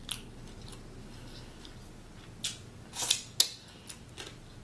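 A few short, sharp clicks scattered through, clustered around three seconds in and loudest about three and a half seconds in, over a faint steady room hum.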